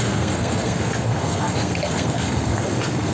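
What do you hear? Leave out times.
Steady outdoor background noise with faint, indistinct voices and a few light knocks.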